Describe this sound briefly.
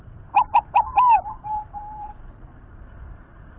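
Zebra dove (perkutut) cooing.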